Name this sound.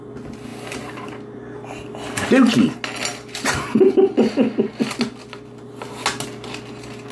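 toy drawing board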